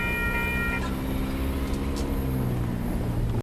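A Union Pacific freight train going away along the rails: a train horn holds a steady chord and stops abruptly about a second in, over the train's continuous low rumble. The sound cuts off suddenly near the end.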